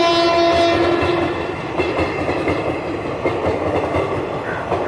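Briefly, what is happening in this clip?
Passenger train coaches rolling past at speed, with a steady rumble and the rhythmic clickety-clack of wheels over the rail joints.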